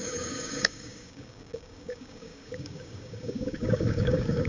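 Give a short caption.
Scuba diver breathing through a regulator, heard underwater: four slow breath cycles, each a loud rush of exhaled bubbles ending in a short high hiss, with a steady low underwater drone between breaths.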